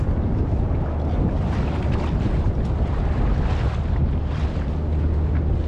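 Wind noise rumbling on the microphone over sea water sloshing and splashing around a kayak riding ocean swells, with repeated splashes from paddle strokes.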